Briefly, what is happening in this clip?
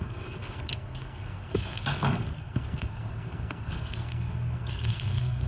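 Soldering iron running solder along a copper-foiled stained glass seam. Flux sizzles in short hissing bursts, with scattered sharp clicks and taps throughout.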